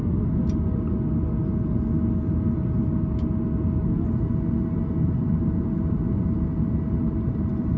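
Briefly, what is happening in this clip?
Steady cabin rumble inside a Boeing 737-800 standing at the gate.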